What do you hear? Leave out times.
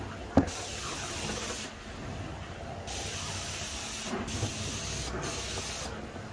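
Carpet extraction wand running over carpet: a steady hiss of suction and water spray.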